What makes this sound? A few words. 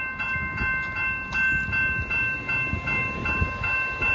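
crossing bell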